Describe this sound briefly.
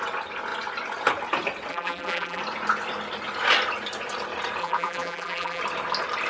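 Small electric motor from an RC toy car driving a toy boat's propeller, running steadily and churning and splashing the water, with occasional knocks of the plastic hull. The propeller sits too high and is not fully in the water.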